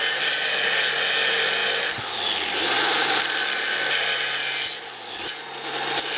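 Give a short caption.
Angle grinder with a 1/8-inch grinding wheel grinding the bevel edges of a steel plate: the wheel rasps against the metal over a steady motor hum. This is the clean-up of the groove left by cutting out a root with incomplete penetration, before it is rewelded.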